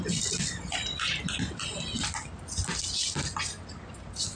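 A basketball bouncing on an outdoor hard court: a few sharp knocks, the loudest about three and a half seconds in, among the scuffing footsteps of players running.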